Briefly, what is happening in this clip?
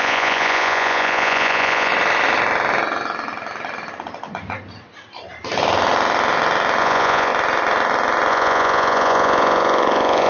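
16 kg demolition breaker hammering into a concrete ceiling. It runs in long bursts, stopping and restarting several times, with dust and chips falling from the hole.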